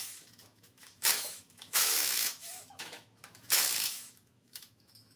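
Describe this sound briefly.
DeWalt cordless impact wrench undoing bolts in repeated bursts.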